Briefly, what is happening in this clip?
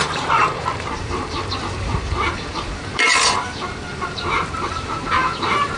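Metal utensil knocking and scraping against a large metal wok as a soupy mushroom-and-egg stir-fry is stirred, with about a dozen sharp clanks over a steady simmer.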